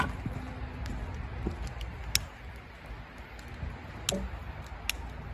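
Small wood fire crackling, with a few sharp pops spread over several seconds.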